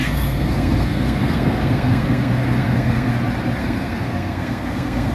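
EMD 16-645E sixteen-cylinder diesel prime mover of an SD38-2 locomotive on a second start attempt. A rising whine in the first half-second as it spins up, then a steady deep rumble as it runs.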